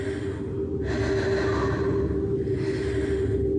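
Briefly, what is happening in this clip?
Slow, deep breathing.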